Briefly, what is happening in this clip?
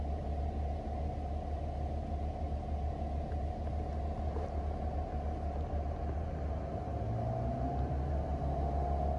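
NABI 42 BRT transit bus heard from inside the passenger cabin while driving.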